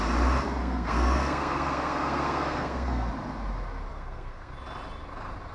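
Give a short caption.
A heavy truck's engine running steadily.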